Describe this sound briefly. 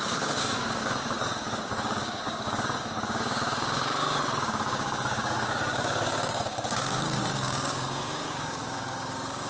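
A motorcycle engine idling steadily, with people talking over it.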